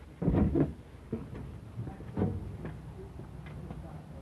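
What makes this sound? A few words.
door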